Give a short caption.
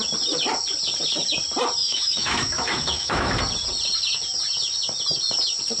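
Farmyard ambience.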